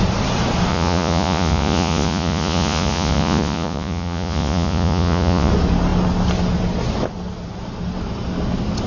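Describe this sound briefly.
Hyundai Porter II 4WD truck driving along a gravel track, its engine running with a steady low drone over the crunch and rumble of tyres on loose gravel, heard from inside the cab.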